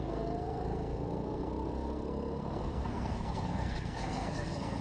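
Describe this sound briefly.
Go-kart engine running hard.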